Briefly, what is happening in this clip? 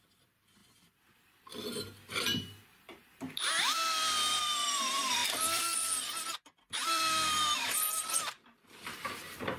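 Tools working steel.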